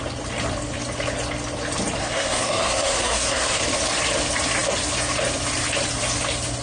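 Black bean (jjajang) sauce sizzling and bubbling in a frying pan as it is stirred with a spatula. Faint, getting a little louder about two and a half seconds in, with a few light spatula taps.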